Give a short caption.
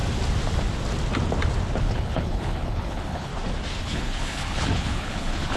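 Off-road vehicle driving slowly over a rough dirt forest track: a steady low rumble of engine, tyres and wind on the microphone.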